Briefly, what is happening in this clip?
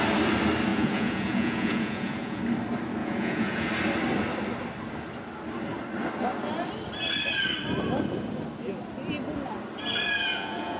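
A crowd of spectators talking all at once, a dense steady murmur of voices.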